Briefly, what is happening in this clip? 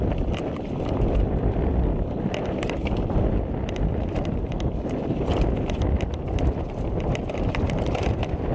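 Orbea mountain bike descending fast on a dry, leaf-covered, rocky trail: a steady rush of tyres through leaf litter and dirt, with constant clattering and rattling from the bike over roots and rocks.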